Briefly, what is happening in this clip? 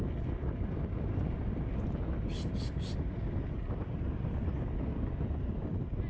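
Heavy wind buffeting the microphone of an action camera carried on a moving BMX bike, a steady loud rumble.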